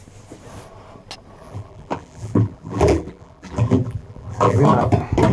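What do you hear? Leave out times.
Wet/dry shop vacuum running, its hose sucking the leftover water out of a toilet tank in uneven surges.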